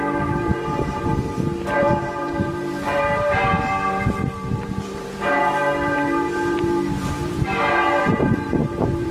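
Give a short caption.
Several church bells of Telšiai Cathedral ringing together in a continuous peal, their different pitches overlapping and struck again and again.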